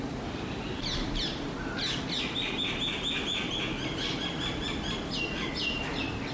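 Red-vented bulbul nestlings begging at the nest as the parent feeds them: high chirps start about a second in, run into a fast series of repeated notes, about five a second, and end in a few falling notes.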